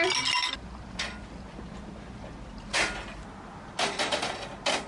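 Folding clothes-drying rack being unfolded: several separate sharp clacks and rattles as its metal arms and bars are swung out and set in place.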